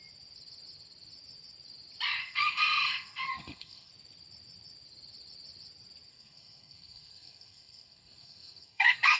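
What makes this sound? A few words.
junglefowl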